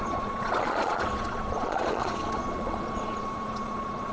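Shallow water splashing as a man wades and grabs with his hands and a hand net at fish in weedy water, in two bursts about one and two seconds in.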